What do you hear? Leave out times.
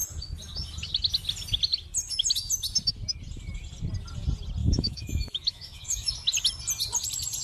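European goldfinch singing: fast twittering runs of short, high chirps and trills in bursts separated by brief pauses. A few low thuds are heard among the phrases.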